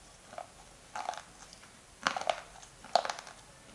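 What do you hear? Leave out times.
Dry white slate pencil being bitten and chewed close to the microphone.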